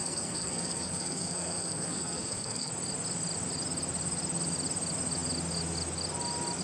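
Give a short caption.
Insect chorus in summer grassland.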